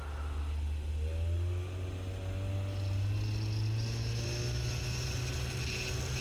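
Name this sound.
boat engine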